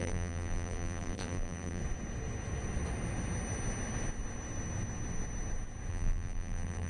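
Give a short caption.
Steady mechanical noise with rumble and a thin, high, steady whine, changing abruptly in character several times.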